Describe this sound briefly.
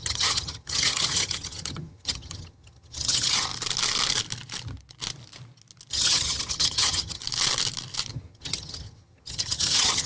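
Foil trading-card pack wrappers being torn open and crinkled by hand.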